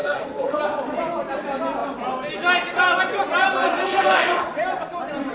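Many voices chattering and calling out at once from a crowd packed around a bare-knuckle fight ring, fairly quiet.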